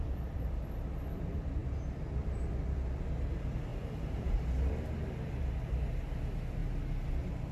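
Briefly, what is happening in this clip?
Car being driven on city streets: steady engine and road noise.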